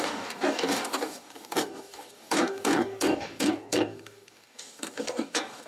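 A string of irregular sharp clicks and knocks as a trailer's power-cord plug is worked into the outlet of a metal campground electrical pedestal and the pedestal's metal cover is handled.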